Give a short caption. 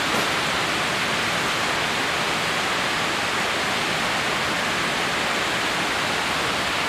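Steady rushing of fast-flowing river water, an even, unbroken wash of noise.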